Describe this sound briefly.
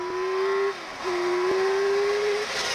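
Edge Barracuda mini sand rail's Suzuki GSX-R750 inline-four motorcycle engine accelerating hard, its pitch climbing and dropping back at each of four upshifts as it comes closer and louder.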